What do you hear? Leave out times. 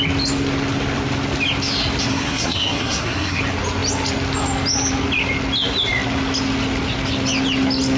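A distant aircraft passing high overhead, heard as a steady, even rumble.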